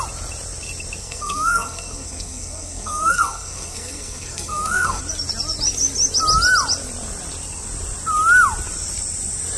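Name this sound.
koel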